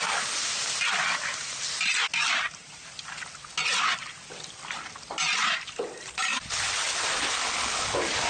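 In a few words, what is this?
wok cooking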